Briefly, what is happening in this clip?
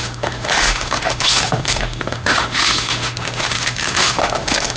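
Foil trading card pack wrappers crinkling and tearing as they are handled and opened, in quick irregular rustles over a low steady hum.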